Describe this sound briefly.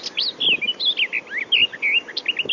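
Small birds chirping: rapid strings of short, high chirps in three bouts with brief lulls between.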